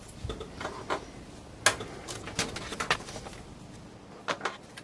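Scattered light clicks and taps of hard plastic tricopter frame parts, the arms and legs, being handled and fitted together on a cutting mat. The loudest click comes a little under two seconds in.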